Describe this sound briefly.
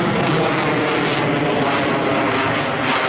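Boeing F/A-18 Super Hornet's twin General Electric F414 turbofans passing overhead in a display manoeuvre: loud, steady jet noise with a crackling edge.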